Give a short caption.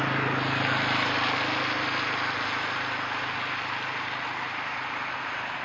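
Road traffic: a steady rumble of passing motor vehicles.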